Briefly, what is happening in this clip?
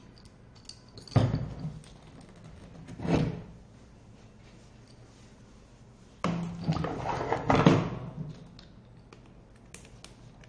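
Knocks, clunks and scrapes of tools and parts being handled on an electric scooter hub-motor wheel.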